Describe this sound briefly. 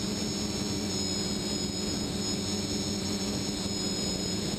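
Multirotor drone's electric motors and propellers running steadily, heard from the drone's own onboard camera: a high whine over a loud buzzing hum and rushing noise.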